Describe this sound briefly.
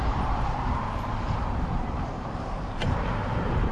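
Road traffic noise: a steady low rumble.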